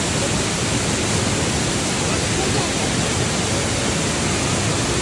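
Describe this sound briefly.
Steady rushing of river water, an even noise with no let-up.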